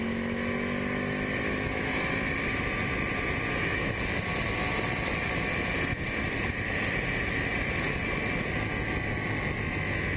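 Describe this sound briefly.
Ducati Monster S4RS's Testastretta V-twin with a Termignoni exhaust running under load through a series of bends.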